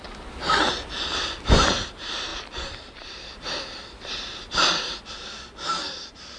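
A man panting heavily close to the microphone while walking uphill, out of breath, with quick noisy breaths in and out. A louder bump about two seconds in.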